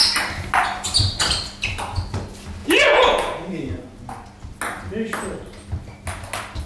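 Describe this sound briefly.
Table tennis ball being played in doubles rallies: irregular sharp clicks of the ball against paddles and table. Voices talk between points.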